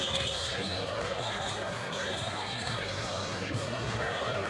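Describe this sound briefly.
Basketballs bouncing on a hardwood gym floor, steady throughout, with indistinct voices of players echoing in a large gym.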